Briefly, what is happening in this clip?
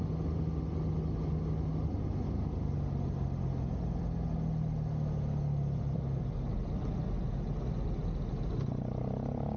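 BMW R1200 GSA's boxer-twin engine running under way, a steady engine note.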